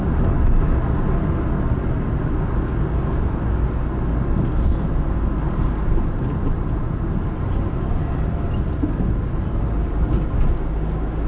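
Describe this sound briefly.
A moving car's engine and tyre noise: a steady low rumble with a few faint clicks.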